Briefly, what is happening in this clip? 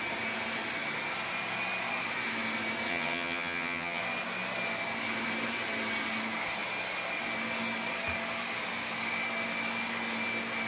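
Upright bagless vacuum cleaner running steadily as it is pushed over carpet: a high, steady motor whine over the rush of air.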